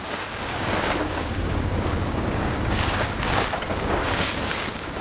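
Seawater rushing and splashing along a sailing ship's hull as it moves under way, with wind buffeting the microphone. The sound fades in from silence at the start, and the swash surges several times in the second half.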